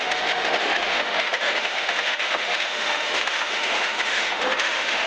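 Rally car at speed on a gravel stage, heard from inside the cabin: the engine runs under a steady, dense crackle of loose gravel hitting the underbody and wheel arches.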